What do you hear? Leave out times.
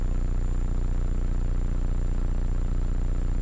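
Hummingbird helicopter's engine and rotor running steadily under power during its departure climb, heard from the cockpit as an even drone with no change in pitch or level.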